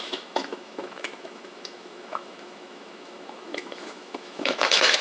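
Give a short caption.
Cutlery scraping and clinking against a plate in scattered short bursts.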